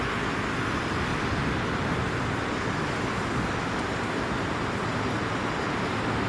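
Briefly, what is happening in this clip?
Distant rumble of a long freight train behind an electric locomotive, approaching and growing slowly louder, over a steady bed of city traffic noise.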